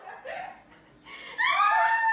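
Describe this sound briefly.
People laughing: a run of short, quieter laughs.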